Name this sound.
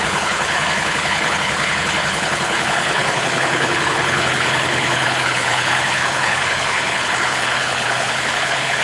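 motorcycle engine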